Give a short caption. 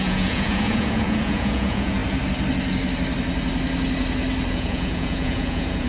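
Mercedes 450 SL 4.5-litre V8 engine cold-started: a brief crank.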